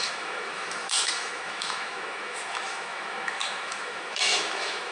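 Cash bills and envelopes being handled: a few faint sharp clicks with light rustling between them, the loudest click about four seconds in.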